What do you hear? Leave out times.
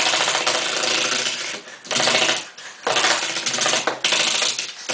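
Spring door stopper being batted and bitten by a puppy, twanging in a few short boings.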